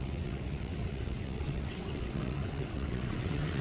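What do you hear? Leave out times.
Rushing river water and waterfall.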